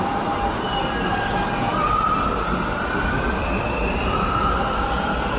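Shanghai Metro Line 4 train starting to pull away from the platform: its traction motors whine in repeated rising steps of pitch over a low rumble as it accelerates.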